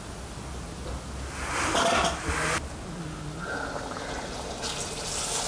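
Urad dal batter sizzling as it is dropped from a ladle into hot oil in an iron kadai, the hiss building from about five seconds in. Before that, a short loud burst of hiss and clatter about two seconds in that cuts off suddenly.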